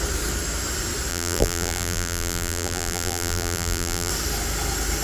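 British No. 6 military pressure stove's burner running with a steady roar, with two light knocks, one just after the start and one about one and a half seconds in.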